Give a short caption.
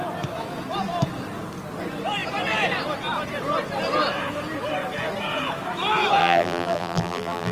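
Footballers and coaches shouting and calling to one another on the pitch, carrying across a stadium with no crowd noise, with a few sharp thuds in between.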